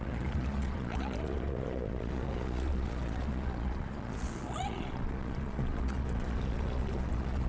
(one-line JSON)
{"title": "Neudorf Ouest, Strasbourg, France - MalrauxCygnes", "date": "2014-03-19 15:04:00", "description": "au bord de l'eau sur la presque Île Malraux, des enfants nourrissent les cygnes", "latitude": "48.57", "longitude": "7.76", "altitude": "139", "timezone": "Europe/Paris"}